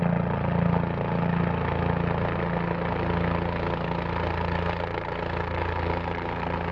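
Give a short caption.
Air ambulance helicopter flying close, its rotor beating and turbine running steadily.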